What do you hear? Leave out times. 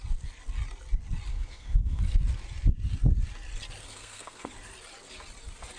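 A wire whisk stirring thick chocolate brownie batter in a large aluminium pot.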